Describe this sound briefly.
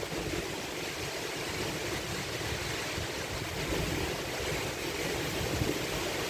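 Thunderstorm downburst: heavy rain and gusting wind, a steady rushing with low rumbles of wind on the microphone.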